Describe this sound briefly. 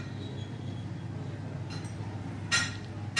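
Short ringing clinks, four of them, from the rifle scope's lens assembly being handled and tapped, over a low steady hum.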